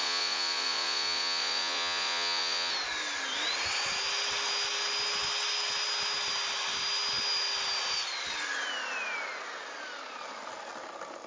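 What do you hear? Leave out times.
Electric chainsaw running at a steady high whine while carving a wooden post.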